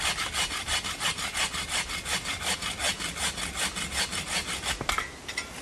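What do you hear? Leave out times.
Bow saw cutting through a thin birch pole.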